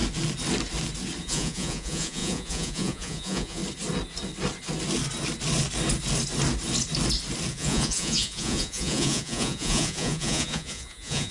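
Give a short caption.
Hand-sanding a block of polystyrene foam: a pad rubbing back and forth over the surface in quick, continuous scraping strokes.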